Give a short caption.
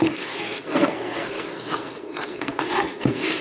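Small cardboard box being handled: soft rustling and a few light taps as its lid is opened and the foam lining inside is lifted.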